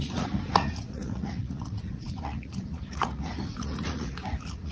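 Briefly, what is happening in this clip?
Puppy eating raw chicken from a stainless steel bowl: faint chewing and biting with scattered short clicks.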